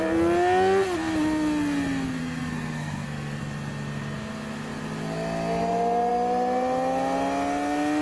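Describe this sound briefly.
Yamaha R6 RJ15 inline-four sport-bike engine heard from onboard over wind rush, its note rising and falling as the rider winds it up and rolls off through the bends, with several quick gear-change drops in pitch.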